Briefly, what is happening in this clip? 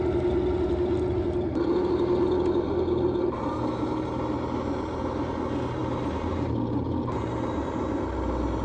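Heng Long 1/16 radio-control KV-1E tank running as it drives over grass.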